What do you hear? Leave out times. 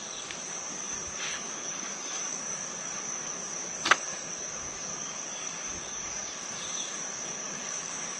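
Insects keeping up a steady high-pitched drone.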